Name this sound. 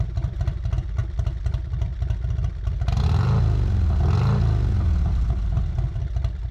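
motorcycle engine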